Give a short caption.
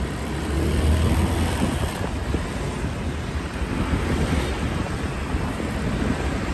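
City road traffic heard from a moving vehicle: a steady low rumble of engines and tyres that swells and eases.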